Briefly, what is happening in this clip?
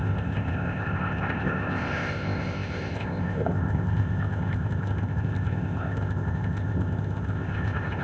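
Underwater sound on a scuba dive.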